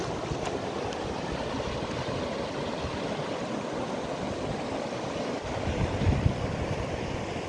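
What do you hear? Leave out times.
Shallow river running over stones: a steady rush of flowing water.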